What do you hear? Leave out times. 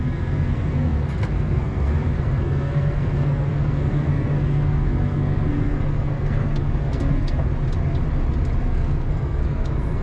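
Doosan DL250 wheel loader's diesel engine running steadily, heard from inside the cab.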